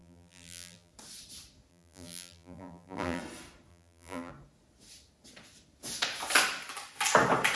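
Food containers being taken out of a refrigerator and set down on a stone kitchen countertop: a series of short, faint knocks and rustles, busier and louder in the last few seconds.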